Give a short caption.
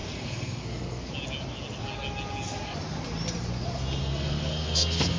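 Men's voices talking low over a steady rumble of street traffic.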